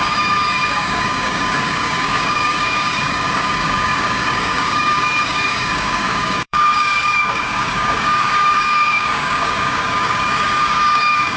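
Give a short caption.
Diamond wire saw cutting dry through a steel H-beam: a steady high whine over a hiss of the beaded wire grinding the steel.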